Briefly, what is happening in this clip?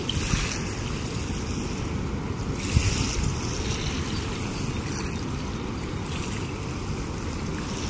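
Wind buffeting the microphone over small river waves lapping at the bank: a steady low rumble with a few brief hissing swells.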